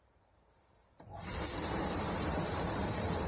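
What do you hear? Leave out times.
Fagor AD-48C commercial dishwasher starting a cycle: a small click as the program button is pressed.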